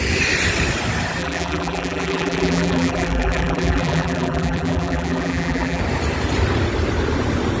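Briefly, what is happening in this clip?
A road vehicle passing through a concrete road tunnel.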